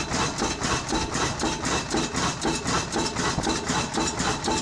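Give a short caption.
1905 MAN DM10 vertical diesel engine running steadily, its mechanism knocking in a fast, even rhythm over the hum of the engine.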